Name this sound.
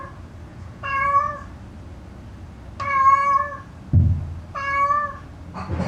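cat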